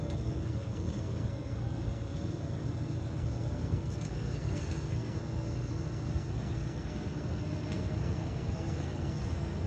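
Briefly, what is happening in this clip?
Cabin sound of a Volvo B12BLEA articulated bus under way: steady diesel engine and road noise with a faint whine that drifts slowly in pitch.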